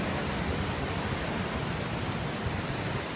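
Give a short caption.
Whitewater river rapids rushing steadily.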